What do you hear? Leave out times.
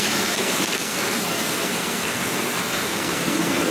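Märklin H0 model trains running around the layout: a steady rolling rattle of small electric motors and wheels on metal track.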